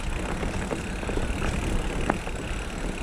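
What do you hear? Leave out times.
Mountain bike rolling down a dirt woodland trail: a steady rough rumble from the tyres over the ground, with scattered sharp clicks and rattles from the bike.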